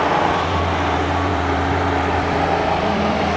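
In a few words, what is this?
skid-steer loader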